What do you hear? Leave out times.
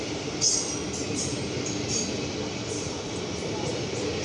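Indian Railways passenger coaches rolling past at speed: a steady rumble of wheels on the rails, with a few short, sharp high-pitched clicks.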